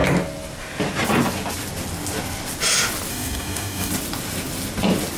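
A short sharp clack from a hand-held staple gun right at the start, then near silence with a few faint knocks and rustles of hands working the board and batting, one more small knock as the staple gun is set down on the wooden board near the end.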